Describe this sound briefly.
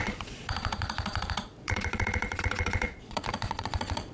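Typing on an NK65 Entry Edition mechanical keyboard with a dyed polycarbonate case, lightly lubed switches with 68 g springs and double-shot PBT keycaps, on a desk pad.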